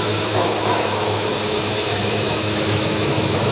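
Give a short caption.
5-axis CNC wood router running: a steady machine whine with hiss as its spindle carves a wooden mould.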